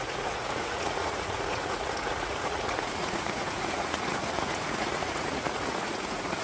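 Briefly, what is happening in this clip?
Heavy rain falling steadily.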